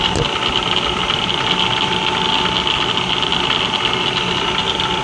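Bridgeport Series I milling machine table traversing along the X axis under its Acu-Rite MillPwr power drive, a steady motor hum with a thin whine. A single sharp click comes about half a second in.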